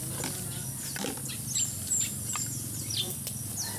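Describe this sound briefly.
Chickens clucking and small birds chirping, with a few sharp knocks.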